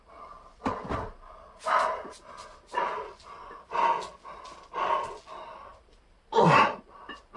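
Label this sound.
breathing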